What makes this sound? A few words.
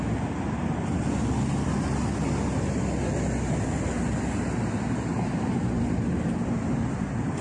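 traffic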